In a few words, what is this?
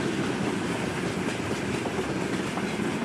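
freight train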